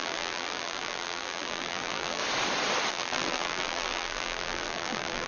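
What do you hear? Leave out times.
Open-sea waves washing, with wind on the microphone.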